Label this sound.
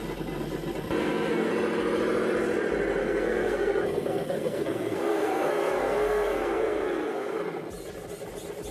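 engine sound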